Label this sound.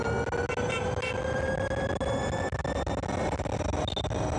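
electric scooter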